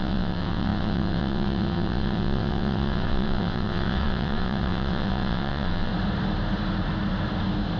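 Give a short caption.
2008 Polaris Dragon Turbo snowmobile's four-stroke turbocharged engine running at a steady trail cruise, its pitch drifting gently up and down with the throttle, over a constant rushing noise.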